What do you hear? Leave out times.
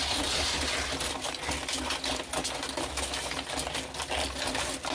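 Live Dungeness crabs crawling over one another in a plastic tub, a dense, irregular run of small clicks and scrapes as their shells and legs knock together.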